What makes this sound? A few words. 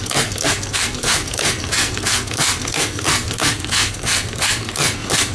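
spray bottle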